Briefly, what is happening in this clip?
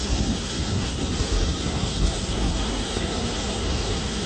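Steady, loud jet engine noise with a strong high hiss over a low rumble.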